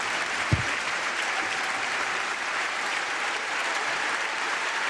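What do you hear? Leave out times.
Large audience applauding steadily.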